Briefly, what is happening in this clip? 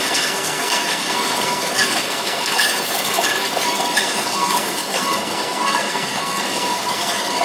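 Automated wine bottling line running: a steady machine hum with a constant whine, broken by frequent, irregular sharp clacks and clinks from the moving machinery and bottles.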